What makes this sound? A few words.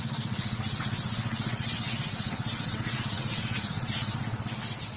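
chalkboard eraser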